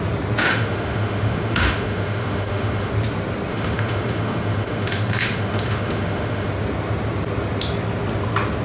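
Eggs being cracked on the rim of a bowl and dropped in: scattered sharp cracks and taps, the loudest about one and a half seconds in and a cluster around four and a half seconds in, over a low steady hum.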